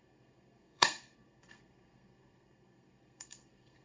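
A sharp knock about a second in, followed by a fainter one, and two light clicks close together near the end, over quiet room tone.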